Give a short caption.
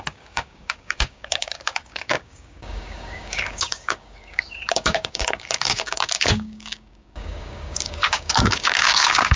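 A car tyre rolls over and crushes small plastic toys, plastic bags of water beads and plastic jelly cups. This gives series of sharp cracks, crunches and pops in several separate bursts, with short quiet gaps between them.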